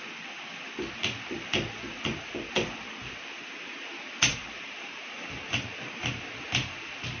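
Bare feet stamping on a tiled floor in classical Indian dance footwork: a quick run of stamps, three or four a second, then a single harder stamp, then another run of stamps.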